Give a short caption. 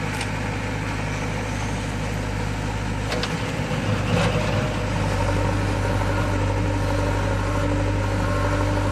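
Diesel engine of a JCB 3DX backhoe loader running steadily under digging load.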